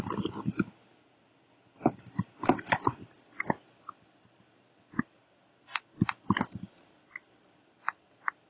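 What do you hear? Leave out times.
Computer keyboard typing.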